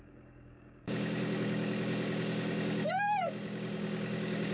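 Tractor diesel engine idling steadily, heard from inside the cab, coming in loud after a quieter first second. About three seconds in, a short rising-and-falling cheer from a voice rises above it.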